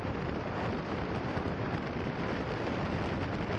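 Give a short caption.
Heavy wind rushing over the microphone of a camera riding in a moving vehicle on the road, a steady loud roar of wind and road noise.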